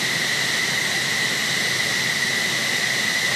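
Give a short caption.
F-15SG's Pratt & Whitney F100 turbofan engines running at idle during start-up: a steady high-pitched turbine whine over a constant rush of jet noise.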